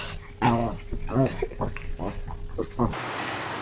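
A small dog's short, repeated vocal cries while it play-fights with a cat. The cries cut off abruptly about three seconds in, and a steady hiss follows.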